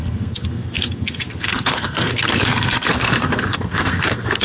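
Thin packet of new O-rings crinkling and rustling in the hands: a few separate clicks at first, then a dense run of quick crinkles from about two seconds in.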